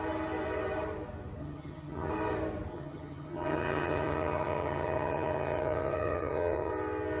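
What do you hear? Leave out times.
Diesel locomotive horn blowing long blasts over the rumble of a passing freight train.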